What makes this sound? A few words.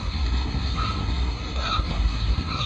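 bird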